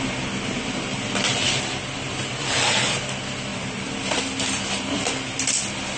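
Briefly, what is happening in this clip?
Scissors snipping and plastic and paper packing wrap crinkling and tearing as a wrapped package is cut open by hand: scattered sharp clicks with a few short rustles, over a steady low hum.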